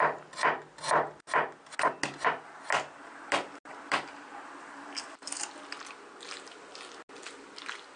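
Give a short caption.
A kitchen knife chopping on a wooden cutting board.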